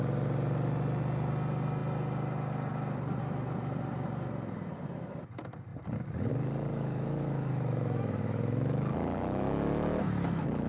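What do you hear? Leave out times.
Triumph Bonneville T120's parallel-twin engine, heard from the rider's seat while riding.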